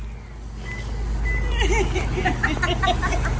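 A steady low outdoor rumble, with indistinct voices talking from about halfway through.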